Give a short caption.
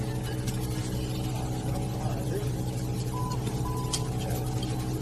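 A steady low hum made of several constant tones.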